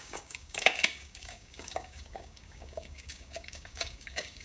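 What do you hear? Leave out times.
A dog gnawing a raw bone: irregular cracking, scraping and wet chewing, with her metal collar tags jingling now and then.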